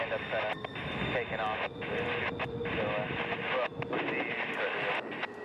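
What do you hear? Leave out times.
Freight cars of a double-stack intermodal train rolling across a steel trestle with wheel squeal.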